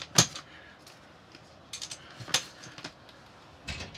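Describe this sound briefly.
Canvas entrance panel of a narrowboat pram hood being unfastened and rolled up.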